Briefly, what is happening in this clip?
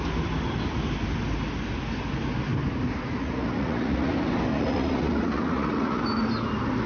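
Steady road traffic, cars and a bus driving by on a city street.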